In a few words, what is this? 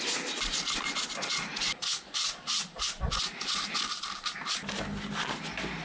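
rag scrubbing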